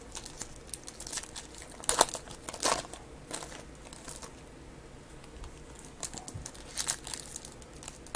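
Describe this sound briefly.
Shiny foil trading-card pack wrappers being torn open and crinkled by hand.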